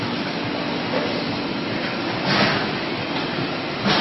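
Steady noise of factory production-line machinery running, with a brief swell a little past halfway.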